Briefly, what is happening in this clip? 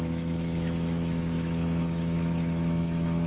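Gamefisher 3.0 hp two-stroke outboard motor running steadily at a constant cruising speed, pushing the boat along; its buzzing drone holds one even pitch throughout.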